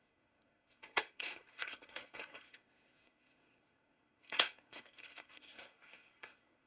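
Cardstock being slid and handled on a sliding-blade paper trimmer, with short rustles and clicks as the sheet is positioned and cut. A sharp click about four seconds in is the loudest sound.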